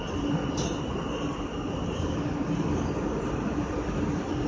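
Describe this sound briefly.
R160 subway train running, heard from the cab: a steady motor hum with rail clicks and a few knocks.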